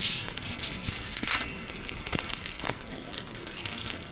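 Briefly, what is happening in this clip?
Wood fire crackling under monitor lizard meat grilling on a wire rack.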